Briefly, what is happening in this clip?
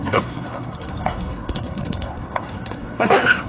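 Blue-and-gold macaws cracking sunflower seeds and knocking their beaks against the feeding dish: scattered sharp clicks and cracks.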